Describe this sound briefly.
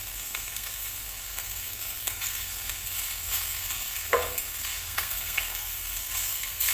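Food sizzling in a wok on a gas stove while a spatula stirs and scrapes the pan, with small knocks.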